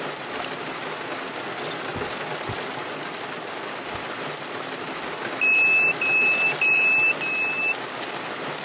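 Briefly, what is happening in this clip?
Carbon monoxide alarm beeping.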